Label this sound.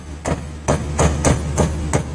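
pen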